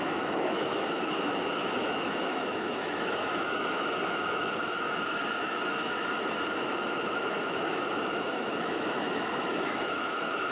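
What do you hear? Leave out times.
Bombardier R179 subway train arriving along an underground platform: steady rumbling wheel-and-rail noise with a continuous high squeal from the wheels.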